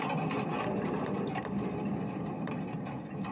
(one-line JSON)
{"title": "Biliakiemis, Lithuania, barbed wire, winter - barbed wire, winter", "date": "2018-02-04 14:30:00", "description": "contact microphones on a barbed wire, winter, wind, snow", "latitude": "55.45", "longitude": "25.69", "altitude": "169", "timezone": "Europe/Vilnius"}